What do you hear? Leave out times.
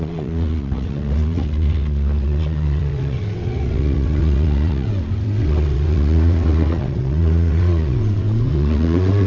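Side-by-side UTV engine revving up and down over and over as the throttle is worked on and off.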